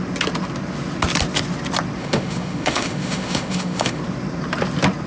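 Scattered light clicks and taps, irregular and about one or two a second, as oracle cards are handled and laid down.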